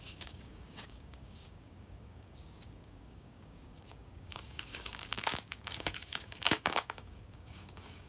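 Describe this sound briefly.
Crinkling and rustling of plastic packaging as it is handled and unwrapped, a padded plastic bag and thin clear plastic card sleeves, in several bursts with short pauses between.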